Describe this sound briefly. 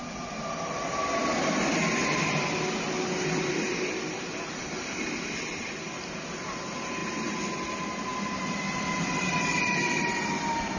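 Electric multiple unit of Koleje Dolnośląskie running in along the platform.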